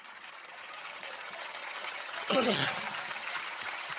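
Audience applauding, starting soft and building steadily louder, with a brief voice call cutting through about two and a half seconds in.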